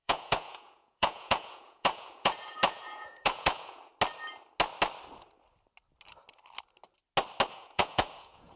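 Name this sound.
pistol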